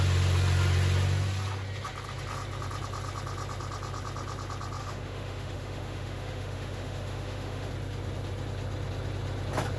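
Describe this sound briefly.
Straight-piped Farmall Super M's four-cylinder engine running hard under load while the sawmill it drives cuts through a log.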